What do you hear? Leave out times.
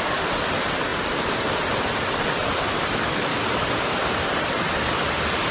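Waterfall pouring into a creek pool, a steady rushing hiss of falling water.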